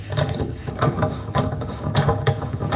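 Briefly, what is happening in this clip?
Metal drain removal tool clicking and scraping in a new chrome bathtub drain flange as it is turned by hand, screwing the drain into the tub.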